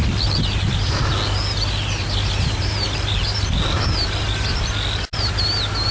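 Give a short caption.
Many small birds chirping and twittering over the steady low hum of a New Holland TM165 tractor's engine working across the field with a seed drill.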